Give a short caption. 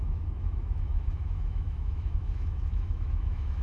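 Steady wind buffeting the microphone, a constant low rumble, with sea water washing against the concrete breakwater blocks beneath it.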